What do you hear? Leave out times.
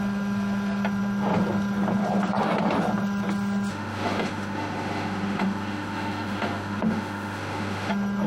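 Sewer inspection camera equipment giving off a steady hum while the camera's push cable is pulled back through the pipe, with irregular scraping and rustling and a few sharp clicks as the cable and camera head move.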